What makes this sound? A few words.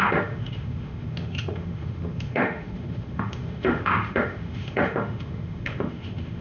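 zip ties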